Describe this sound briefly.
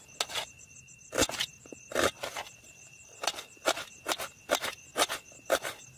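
Kitchen knife chopping onion and green chillies on a stainless steel plate.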